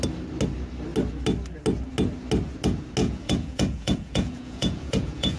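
A hammer driving a steel nail into a mortar joint of block masonry: a steady series of about sixteen sharp blows, roughly three a second. The nail goes in only with great difficulty and bends slightly, because the cement-sand mortar is four to five days old and not yet fully cured.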